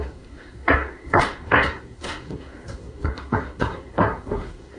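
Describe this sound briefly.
Chef's knife chopping chicken, celery and red onion on a wooden cutting board.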